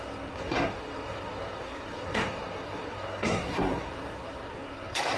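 Kitchenware being handled: a pot lid, pots and a plastic bowl knocking and clattering, five short sharp knocks with a longer clatter near the end.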